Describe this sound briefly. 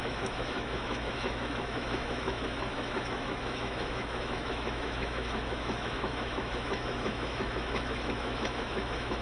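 Top-load washing machine running with its outer cabinet removed: a steady motor and drive hum under an even mechanical rush, unchanging throughout.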